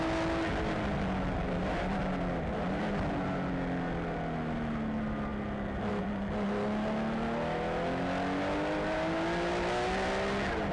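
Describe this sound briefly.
Porsche 962 race car's turbocharged flat-six at full race pace, heard from inside the cockpit: the engine note climbs as the car accelerates and drops again as it slows for corners, several times over.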